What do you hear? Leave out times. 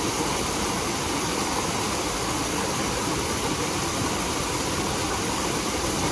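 Steady rushing of a small waterfall into a stream pool, an even hiss that never breaks.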